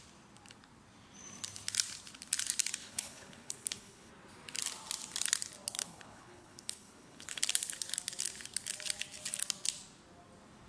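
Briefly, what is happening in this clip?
Clear plastic flow-wrap bag holding a syringe crinkling and crackling as it is handled, in about six separate bouts of crackling.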